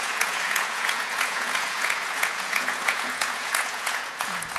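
Audience applauding: a dense, steady clatter of many hands clapping, tapering off near the end.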